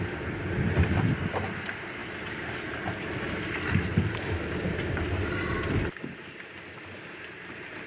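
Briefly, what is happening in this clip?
Car driving over a muddy, waterlogged dirt road, heard from inside the cabin: a steady rumble of engine and tyres on wet ground.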